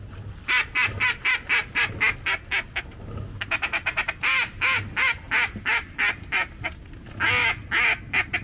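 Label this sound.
duck call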